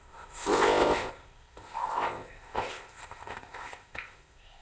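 A cardboard box scraping and sliding on a tabletop as it is handled and lifted, in a few rasping scrapes. The first and loudest comes about a second in, and a short knock follows near the end.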